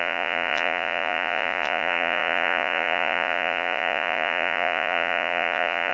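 Shortwave receiver in lower sideband on the 80 m band playing a steady hiss of band noise, with no voice in it, cut off above about 3 kHz by its 3 kHz filter. Two faint clicks come about half a second in and again a second later.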